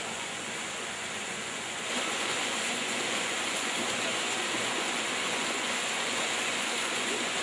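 Rushing river water, a steady flowing noise that gets a little louder about one and a half seconds in.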